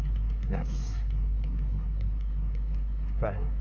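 Steady electrical mains hum, a loud low buzz with many evenly spaced overtones, along with faint regular ticking about five times a second.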